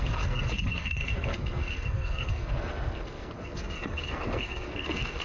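Mountain bike riding down a rough dirt singletrack: tyres rumbling over the ground, the bike rattling over bumps with an occasional knock, and wind on the microphone, over a steady high whine from the bike.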